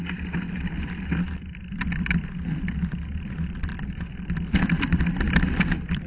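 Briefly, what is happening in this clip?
Mountain bike rolling fast down a dirt trail, heard from a camera mounted beside the front wheel.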